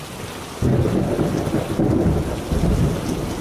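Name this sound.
thunderstorm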